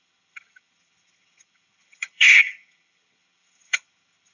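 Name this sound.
bird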